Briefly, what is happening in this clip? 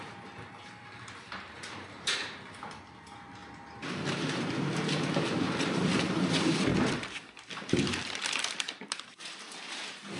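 A large plastic-wrapped kayak being handled and dragged on a concrete floor.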